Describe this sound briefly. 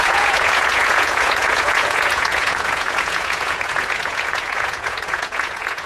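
Concert audience applauding.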